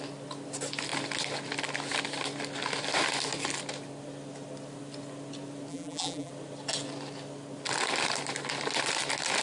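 Crunching and chewing of a wavy potato chip, with a couple of sharp crunches later on. From about seven and a half seconds in, the plastic chip bag crinkles loudly as hands dig into it. A steady low hum sits under it all.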